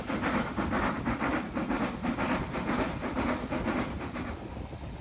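Steam locomotive exhaust beats, a fast even chuffing of about four or five beats a second, heard from a carriage window with the train running on the rails; the beats fade away near the end.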